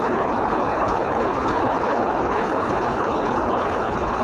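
River water rushing steadily over a concrete ford.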